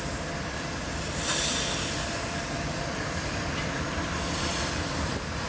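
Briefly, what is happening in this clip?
Freight train rolling past: the cars' wheels rumble on the rails.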